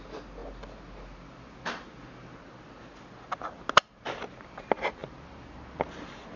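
Scattered soft rustles and clicks of handling noise over a quiet room background, with a sharp click about three and a half seconds in and a brief moment of silence right after it.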